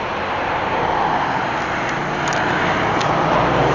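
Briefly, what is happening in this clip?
Road traffic passing close by: tyre and engine noise swelling and fading as cars go past, over a faint low engine hum.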